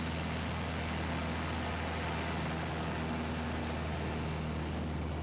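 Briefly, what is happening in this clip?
Light aircraft's piston engine and propeller droning steadily at cruise power, heard inside the cockpit.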